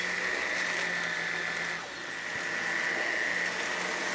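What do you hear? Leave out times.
Shark Professional Lift-Away upright vacuum cleaner running over carpet: a steady motor whine over a constant rush of suction.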